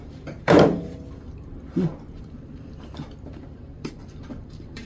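A single sharp knock with a brief ring, a hard object set down on the dining table, about a second in. It is followed by a few faint small clicks of a kitchen knife as a piece of fruit is peeled.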